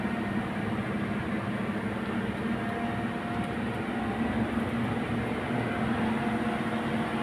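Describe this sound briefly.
Tour bus engine and road noise heard inside the passenger cabin.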